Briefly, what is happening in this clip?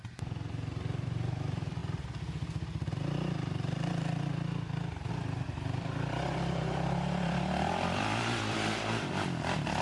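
ATV engine running under load up a hill, the revs rising and falling as the throttle changes.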